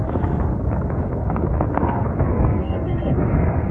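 Wind buffeting a phone's microphone in a steady low rumble, with people's voices faintly mixed in.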